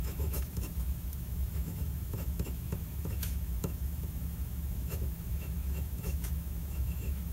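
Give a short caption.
Glass dip pen nib scratching faintly on paper as a word is written, short strokes with small ticks, over a steady low hum.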